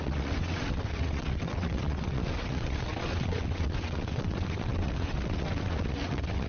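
Heavy wind buffeting the microphone over the steady rumble of a vehicle travelling at speed, heard at an open window.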